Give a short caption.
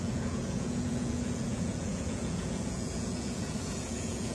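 Freight train pulling out past the platform.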